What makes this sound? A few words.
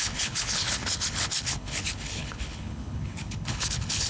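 paper wiping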